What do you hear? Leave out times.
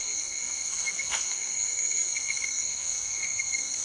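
Steady chorus of forest insects trilling at several different pitches at once, with a few faint clicks.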